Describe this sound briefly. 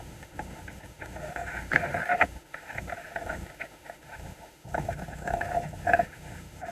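Dungeness crabs' shells and legs scraping and knocking on a plastic mesh bait cage, picked up underwater.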